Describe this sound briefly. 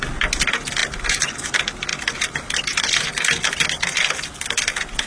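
A flock of European goldfinches pecking at and cracking sunflower seeds on a concrete ledge close to the microphone: a rapid, irregular clatter of beak taps and seed-husk clicks.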